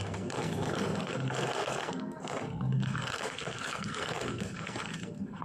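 Crinkling and crackling of a plastic snack packet being handled and torn open, thinning out near the end.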